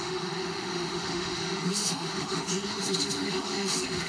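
Indistinct voices and crowd noise from a television broadcast, heard through the TV's speaker.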